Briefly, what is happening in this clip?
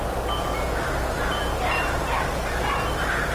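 Scattered high chime tones, with two spells of harsh, repeated bird calls.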